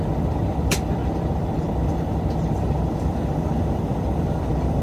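City bus running, a steady low engine and road rumble heard from inside the cabin, with one sharp click about a second in.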